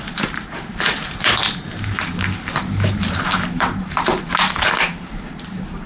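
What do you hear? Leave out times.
Leather cowboy boots stomping and grinding an apple pie in its clear plastic tray, the plastic crackling and crunching under the soles.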